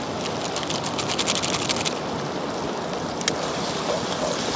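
Curry simmering and sizzling in an iron kadai over a wood fire, a steady hiss. Fast ticking rustle in the first two seconds as spice powder is shaken from a packet into the pan. A single metal clink of the ladle against the pan about three and a half seconds in.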